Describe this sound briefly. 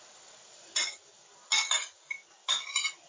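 Metal spatula clinking against a ceramic plate and the aluminium karahi while pieces of fish are scraped off the plate into the pan.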